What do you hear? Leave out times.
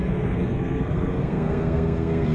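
Racing superbike engines at high revs as bikes speed past.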